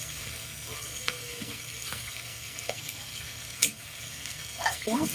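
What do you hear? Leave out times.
Pieces of marinated snakehead fish frying in hot oil and caramel in a pan.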